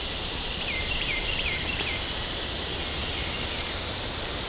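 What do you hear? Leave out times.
Woodland ambience.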